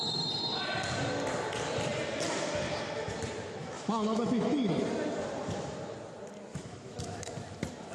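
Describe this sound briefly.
Basketball bouncing and being dribbled on a hardwood gym floor, mixed with players' voices, echoing in a large gymnasium.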